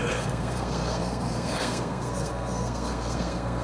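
Dry-erase marker writing on a whiteboard: faint squeaky, scratchy strokes, the loudest right at the start and more about halfway through.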